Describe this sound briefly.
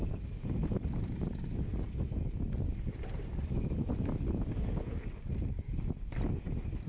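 Mountain bike ridden fast over a dirt-jump trail: a steady low rumble of tyres on dirt and wind buffeting the camera microphone, with frequent knocks and rattles from the bike over bumps and landings.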